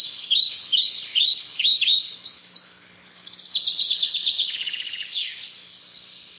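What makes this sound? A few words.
bird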